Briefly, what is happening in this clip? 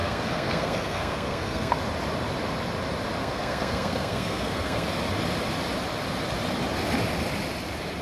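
Small sea waves breaking and washing over rocks along the shore: a steady rush of surf that swells and eases slowly.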